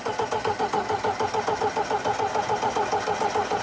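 A Lada's starter motor cranking the engine over without letting it fire, an evenly pulsing churn of the compression strokes that grows slightly louder.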